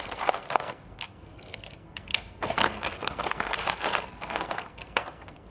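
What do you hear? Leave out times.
Crispy salted-egg peyek (fried rempeyek crackers) pouring out of a plastic snack bag onto a plate, crackling and rattling with the bag rustling. It comes in spells.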